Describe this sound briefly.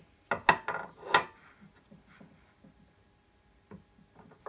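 Height gauge's steel scriber scratching marking lines onto a steel nut coated in marking blue, held in a collet block.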